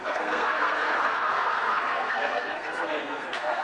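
A seated audience laughing and chattering, many voices overlapping at once.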